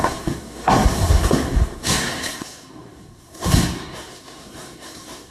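Scattered footsteps and knocks from things being handled, in a few short bursts over the first two seconds and once more about three and a half seconds in; otherwise near quiet.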